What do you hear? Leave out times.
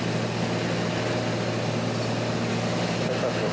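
Small single-engine propeller plane's piston engine and propeller droning steadily in cruise, heard from inside the cockpit, with an even low hum and steady tones above it.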